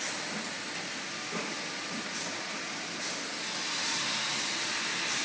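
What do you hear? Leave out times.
Hydraulic press brake running: a steady hiss and hum from the machine, with a few short clicks as parts are placed at the tooling.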